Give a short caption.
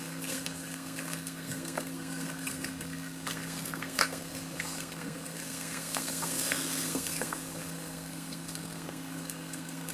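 A cat chewing a mouse.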